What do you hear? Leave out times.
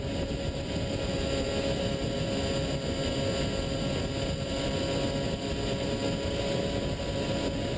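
Electric motor and pusher propeller of an HK Bixler model plane heard from its onboard camera, whining at a steady pitch over rushing wind.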